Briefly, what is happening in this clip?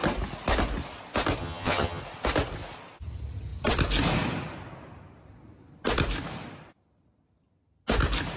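AR-15 rifle fired semi-automatically in a long string of about two dozen shots.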